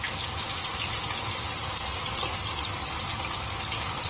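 Cauliflower florets deep-frying in a wok of hot vegetable oil: a steady sizzle with small scattered crackles.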